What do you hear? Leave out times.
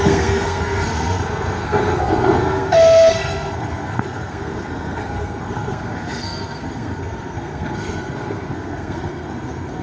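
TGM8KM diesel-hydraulic shunting locomotive working under load as it pulls away.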